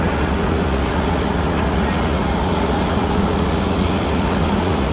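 A long escalator running, giving a steady low mechanical hum.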